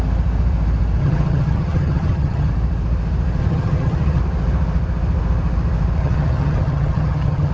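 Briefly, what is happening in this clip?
GE ES44DC diesel-electric locomotive's V12 engine running steadily while the locomotive stands still: a loud, deep, even drone.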